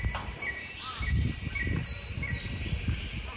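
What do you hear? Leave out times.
Wild birds chirping and calling: short repeated chirps, quick falling whistles and a fast trill, over a steady high-pitched tone.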